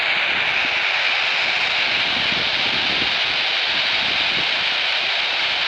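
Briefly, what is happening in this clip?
Steady static hiss from a Baofeng handheld FM radio's speaker, tuned to the ISS downlink on 145.800 MHz with no voice coming through.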